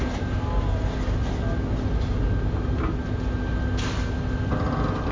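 Heavy machinery running steadily: the diesel engine and hydraulics of a material handler working its boom, with a low rumble and a steady whine. There is a brief burst of noise about four seconds in.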